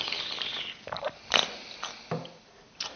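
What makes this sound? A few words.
slurping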